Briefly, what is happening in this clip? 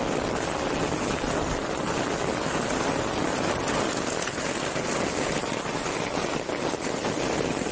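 Heavy monsoon rain pouring steadily, a dense, even hiss of downpour on roofs and pavement.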